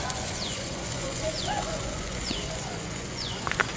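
A bird calling: a short high whistle that falls in pitch, repeated about once a second, over a faint steady low background. A sharp click comes near the end.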